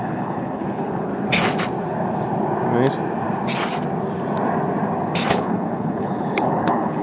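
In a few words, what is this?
ferro rod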